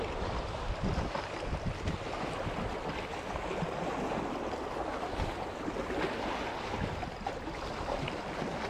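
Wind buffeting the microphone over a steady wash of water.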